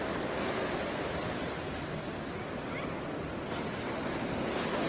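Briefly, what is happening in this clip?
Steady wash of sea waves, with wind on the microphone.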